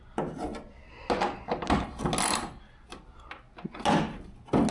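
Irregular clicks, knocks and a short scrape of a hand tool and hands working at a bolted-on car over fender as it is being unbolted.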